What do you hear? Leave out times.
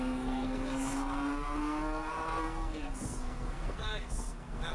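Porsche 911 GT3's flat-six engine heard from inside the cabin on track.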